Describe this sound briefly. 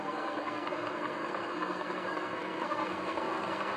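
Sur-Ron X electric dirt bike on the move: its motor whine and chain drive, over tyre and wind noise.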